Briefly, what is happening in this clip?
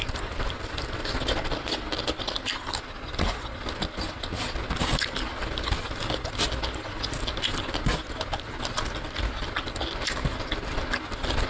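Close-miked eating sounds: chewing with many scattered short mouth clicks, and fingers picking at flaked steamed tuna and boiled leaves on a wooden tray.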